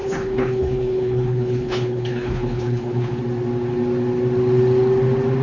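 A steady hum with one held tone, its source not shown, runs throughout. Over it come a few faint swishes of a wet string mop pushed across a tiled floor.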